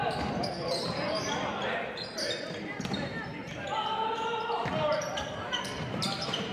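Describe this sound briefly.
Gym sounds of a high school basketball game in a large, echoing hall: many overlapping voices from players and spectators, with a ball bouncing on the hardwood.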